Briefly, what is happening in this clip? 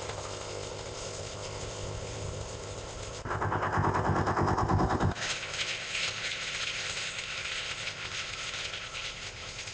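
Mitsubishi MT372 compact tractor's diesel engine running steadily with a clattering beat, as it pulls a steel chain drag harrow over gravel.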